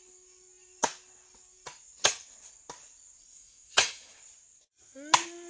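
Heavy wooden mallet pounding down on the top of a bamboo post, driving it into an earth bank: four loud thuds a second or more apart, with a couple of lighter knocks between them.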